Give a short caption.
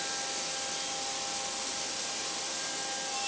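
CNC router spindle cutting a wood panel, with a steady rushing hiss of dust extraction under a high, steady whine.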